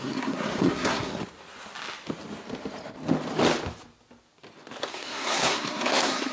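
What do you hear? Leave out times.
A cardboard LEGO box being handled and opened on a table: irregular scraping, rustling and sharp knocks in bursts, with short pauses between them.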